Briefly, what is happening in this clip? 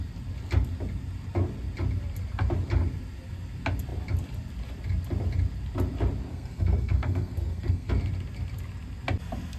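Metal ladle stirring a thin liquid in an aluminium pot, with irregular clinks and scrapes against the pot, over a steady low rumble.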